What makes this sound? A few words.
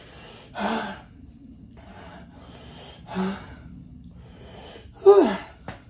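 human gasp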